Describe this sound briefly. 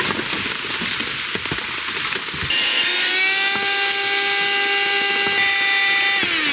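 Fabric rustling as a blanket is shaken and folded.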